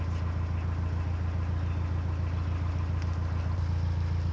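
Narrowboat's diesel engine running steadily at low revs, a deep even hum.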